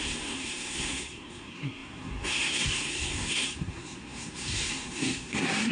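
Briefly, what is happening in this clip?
Loose grain being scooped with a tin and poured into sacks: a rushing hiss of pouring grain.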